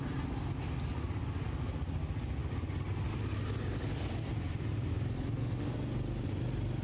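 A small engine running steadily with a low, even drone, without revving up or down.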